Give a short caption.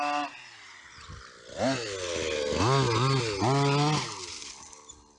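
Modified 30.5cc two-stroke gasoline engine of an HPI Baja 5B RC car, revved in about a dozen short full-throttle bursts as it is driven.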